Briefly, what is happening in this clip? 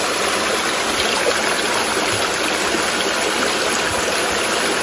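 A small, shallow stream flowing and trickling steadily over rocks and mud, heard close to the water's surface.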